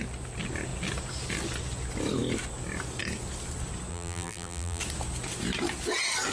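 Several pigs grunting as they root and feed with their heads down, in short separate calls, with one louder, harsher call about five and a half seconds in.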